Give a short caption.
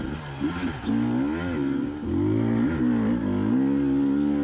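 Dirt bike engine under way, its pitch rising and falling over and over as the throttle is worked on and off.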